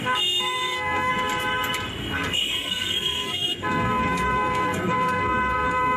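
Car horns of a celebratory convoy honking in long held blasts, several horns of different pitch overlapping, with brief breaks about half a second and three and a half seconds in.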